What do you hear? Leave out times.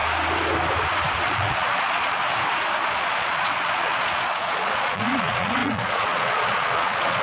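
Heavy monsoon rain pouring down steadily, a dense, even hiss of rain falling on roofs and the street.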